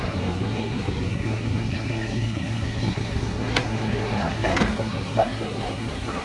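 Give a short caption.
Steady low hum of an idling vehicle engine under scattered, faint voices of people nearby.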